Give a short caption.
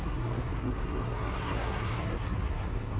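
Steady wind and road rumble from a camera riding along a road, with a low, steady hum underneath.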